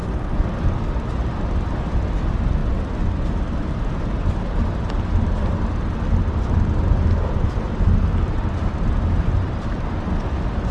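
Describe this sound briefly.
Steady low rumble of wind buffeting the microphone on a moving bicycle, with road noise in the background.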